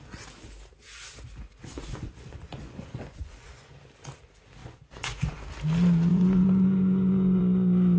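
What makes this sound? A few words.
cat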